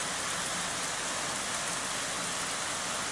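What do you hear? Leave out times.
Heavy thunderstorm rain falling steadily.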